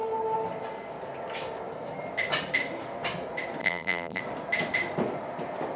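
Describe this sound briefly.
Wheeled stage flats being rolled and set in place, with knocks and a rolling rumble over a steady background noise.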